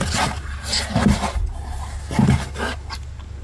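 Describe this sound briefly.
African bullfrog biting down on a giant centipede in its mouth: two bouts of sharp clicks and crunches with a few low thuds.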